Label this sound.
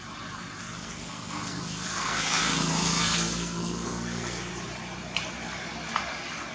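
engine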